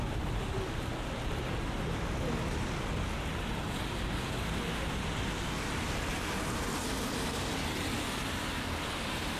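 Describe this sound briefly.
Road traffic passing on a city street in heavy rain: a steady wash of vehicle and wet-road noise with the rain.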